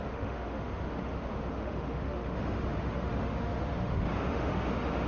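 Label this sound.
traffic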